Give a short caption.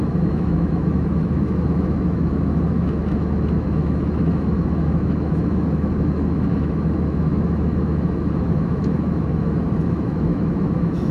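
Steady low drone inside the cabin of an Airbus A321-231 at cruise, from its jet engines and the airflow over the fuselage, with a faint thin steady tone high above it.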